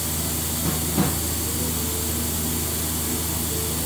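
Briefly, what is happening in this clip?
Steady shop hum.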